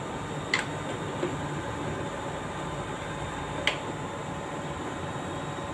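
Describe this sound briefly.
Euro-brand electric chain hoist on test run, worked from its push-button pendant: a steady electric motor hum with about six sharp clicks spread through, as buttons are pressed and the contactors and brake switch.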